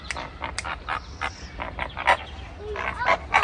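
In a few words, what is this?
flamingo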